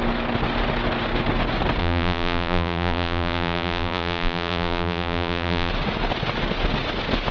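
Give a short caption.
The 2000 Toyota 4Runner's Flowmaster Super 40 exhaust note is heard from inside the cabin while driving.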